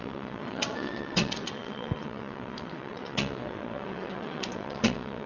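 Short, sharp plastic clicks and taps, several at irregular intervals with the loudest near the end, as wiring-harness connectors on a Ricoh MP 2001-series copier's main board are handled and unplugged, over a steady background hiss.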